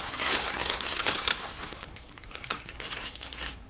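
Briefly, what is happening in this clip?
Plastic courier mailer bag and bubble-wrap packaging crinkling and rustling as they are handled and opened, in bursts with short pauses.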